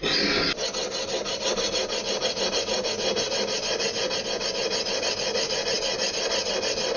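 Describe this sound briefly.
Single-cut file draw-filing the steel cheek of a vintage Hults Bruk double-bit axe. After a short pause come two separate rasping strokes.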